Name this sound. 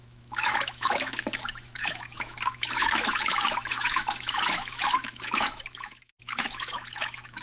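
aquarium water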